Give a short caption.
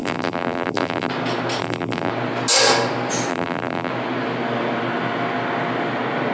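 Westinghouse hydraulic elevator running, heard from inside the cab.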